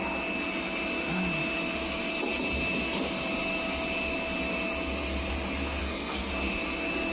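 Steady whirring hum of a household appliance running, with a few faint clicks partway through.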